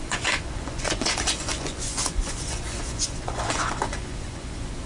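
Thin card and paper packaging inserts being handled: faint rustling with a few light taps and clicks, the sharpest a little over a second in.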